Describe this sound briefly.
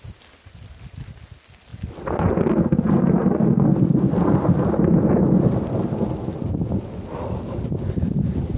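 Close thunderclap.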